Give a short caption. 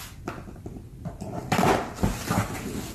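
A cardboard box and plastic packaging being handled and cut with scissors.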